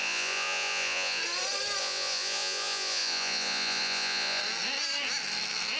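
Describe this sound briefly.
Radio-controlled car's motor revving up and down again and again as the car is driven, with a steady high whine underneath.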